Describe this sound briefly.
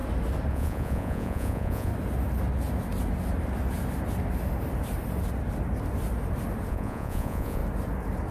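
Steady outdoor city ambience: a continuous low rumble with a fainter hiss above it.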